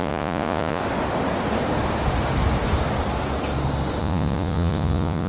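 Mercedes-AMG S65's twin-turbo V12 engine idling steadily just after start-up.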